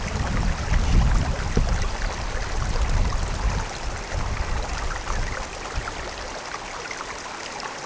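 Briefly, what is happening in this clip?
Steady rush of a creek flowing.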